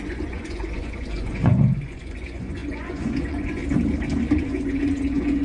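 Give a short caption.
Water pouring steadily from small pipe spouts and splashing into a backyard fish pond.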